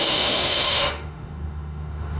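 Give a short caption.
Angle grinder with a Star Cup wheel grinding paint off a steel plate: a loud, steady rasping over the motor's hum.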